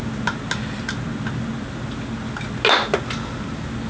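Light clicks and taps of a makeup brush against a plastic bronzer compact as the powder is picked up, with one sharper tap about three seconds in, over a low steady hum of the room.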